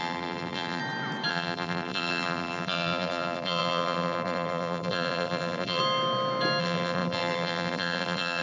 Church of St. Anne, Kraków, Poland - (869 AB) Carillon
AB stereo recording of Carillon of Church of St. Anne at 6 pm on Sunday.
Recorded with a pair of Sennheiser MKH 8020, 17cm AB, on Sound Devices MixPre-6 II.
województwo małopolskie, Polska